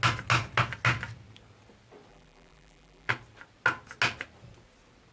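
Sharp taps and clicks of stamping tools handled on a craft table: five quick taps in the first second and a half, then three or four more about three seconds in.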